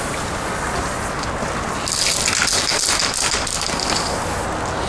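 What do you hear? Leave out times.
Aerosol spray-paint cans being shaken, the mixing ball rattling fast inside the can, in three short bursts.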